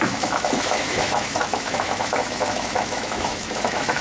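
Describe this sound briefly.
A pot bubbling steadily on the stove, a continuous fine crackle, with a few soft knocks of hands handling food and a bowl on the cutting board.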